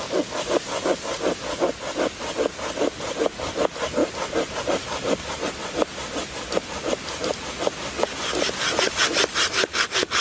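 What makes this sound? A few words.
hand saw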